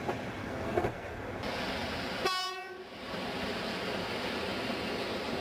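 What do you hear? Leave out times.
Locomotive-hauled passenger train passing close by.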